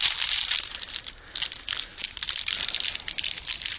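Irregular crinkling rustle and small clicks of paintbrushes being handled and sorted while a replacement brush is picked out.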